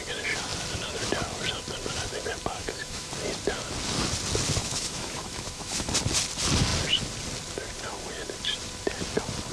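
A man whispering in a hushed voice, with a few small faint clicks.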